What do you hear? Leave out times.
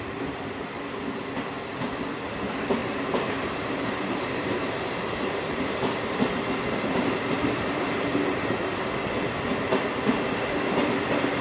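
Trenitalia regional train of MDVE coaches hauled by an electric locomotive, pulling out and gathering speed as it rolls past the platform, with wheels clacking over the rail joints.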